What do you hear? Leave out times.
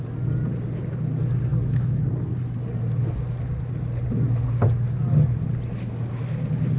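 Small tour boat's engine running steadily under way, with water and wind noise over it.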